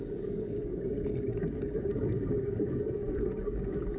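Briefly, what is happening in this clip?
Underwater sound during a scuba dive: a steady low drone and hum.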